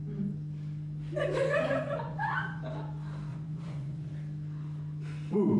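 Audience chuckling in scattered bits, then breaking into louder laughter near the end, over a steady low electrical hum.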